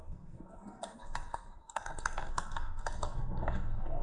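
Stylus tapping and scratching on a pen tablet while a line of working is handwritten: a quick string of light clicks from about a second in, over a low steady hum.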